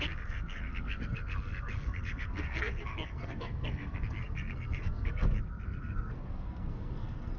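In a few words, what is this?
duck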